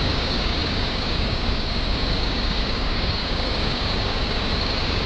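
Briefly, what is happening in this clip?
Steady rushing of small waves washing against a rocky shoreline, mixed with some wind.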